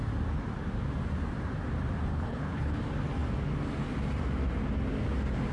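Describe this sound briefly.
Steady road traffic noise: motor vehicles running and passing on a busy city road.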